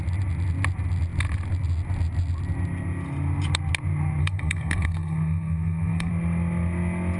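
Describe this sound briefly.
Toyota Vitz RS engine heard from inside the cabin on a hot lap, its note climbing under hard acceleration and dropping back each time the driver lifts and shifts for a corner, several times over. Short clicks and knocks come through here and there.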